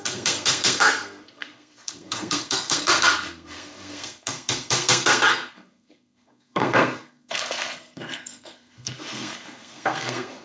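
Hammer tapping wooden dowels into the edge of a pine board, in several runs of quick light blows with short pauses between.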